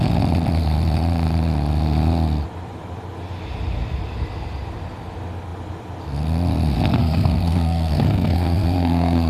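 A sleeping person snoring very loudly, like a growling bear. There are two long, deep snores of about three seconds each, one at the start and one from about six seconds in, with quieter breathing between.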